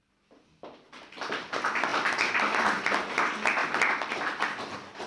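Audience applauding: it starts about a second in, builds quickly, and dies away near the end.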